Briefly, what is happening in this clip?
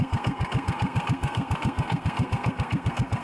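Commuter TE390 three-wheeler's engine idling steadily, with a fast, even putter.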